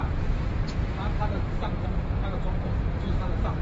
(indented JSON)
{
  "title": "ZhongAn Park, Taipei City - Sitting in the Park",
  "date": "2014-05-05 15:08:00",
  "description": "Sitting in the Park, Traffic Sound, The sound of a group of chefs chatting, Environmental Noise",
  "latitude": "25.06",
  "longitude": "121.52",
  "altitude": "16",
  "timezone": "Asia/Taipei"
}